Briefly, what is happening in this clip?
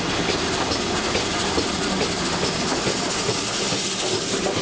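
GWR Hall-class 4-6-0 steam locomotive 6990 working a passenger train.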